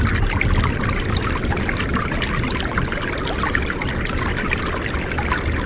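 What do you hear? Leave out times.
Steady sound of running water, like a stream trickling.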